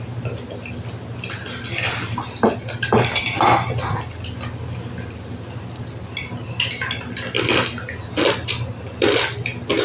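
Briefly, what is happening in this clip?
Scattered light clinks and clicks of dishes and food being handled at a table.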